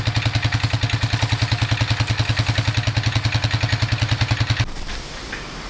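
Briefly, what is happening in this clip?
ATV (quad) engine running.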